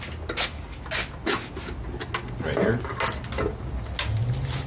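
Scattered light clicks and knocks of metal tools and parts being handled on a workbench, with one louder knock about three seconds in.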